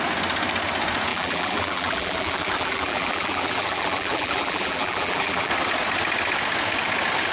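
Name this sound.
boat engine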